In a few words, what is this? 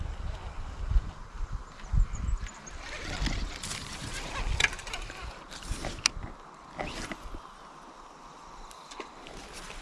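wind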